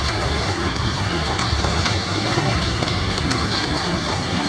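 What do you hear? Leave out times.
Steady rain falling, with scattered faint drip ticks and a steady low hum underneath.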